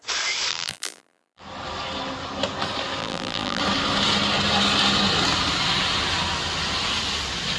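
A short logo sound ending in two sharp clicks, a brief gap, then the steady drone of jet ski engines running at speed across the water, with a hum that swells and holds for a second or so in the middle.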